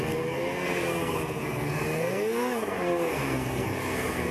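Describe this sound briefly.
Snowmobile engine under way across snow, revving up and down several times as the throttle is worked.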